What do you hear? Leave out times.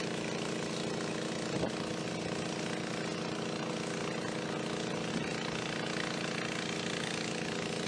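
Small engine-driven water pump running steadily while filling a water-filled AquaDam flood barrier.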